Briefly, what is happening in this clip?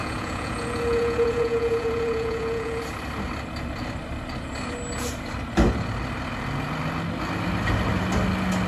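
Mack LR front-load garbage truck's engine running, revving up a couple of times as its Amrep loader's hydraulics work the front arms.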